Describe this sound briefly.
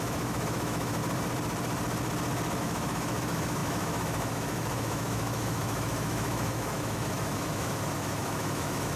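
Piper Super Cub's piston engine and propeller droning steadily in flight, heard from inside the cockpit together with a steady rush of wind.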